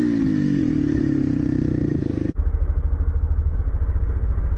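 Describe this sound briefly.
Kawasaki KLX300 single-cylinder four-stroke dirt bike being ridden, the engine revving up and down with the throttle.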